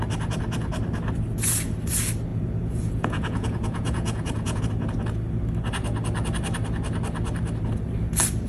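A coin scratching the coating off a scratch-off lottery ticket in rapid short strokes, with a few louder scrapes about one and a half seconds in and again near the end.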